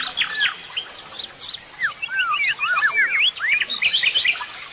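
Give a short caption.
A dense chorus of songbirds singing and chirping together. Fast repeated trills and short whistled phrases overlap without a break.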